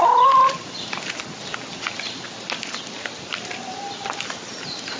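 Brown hens walking on concrete: light scattered taps of their feet, after a loud hen call that ends with a rising squawk in the first second, and a faint short hen note around four seconds in.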